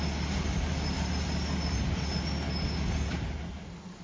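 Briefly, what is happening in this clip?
Diesel railcar engine idling at a station, a steady low hum.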